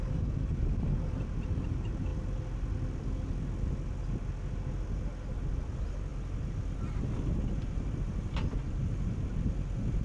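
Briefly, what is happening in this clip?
JCB 3DX backhoe loader's diesel engine running steadily while the backhoe arm digs and swings mud into a trolley.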